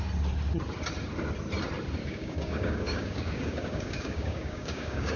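Construction site machinery: a heavy engine's low rumble that drops away about half a second in, then irregular metallic clanks and knocks.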